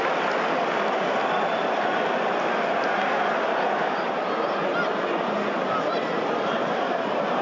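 Football stadium crowd noise: the steady hubbub of many voices in the stands.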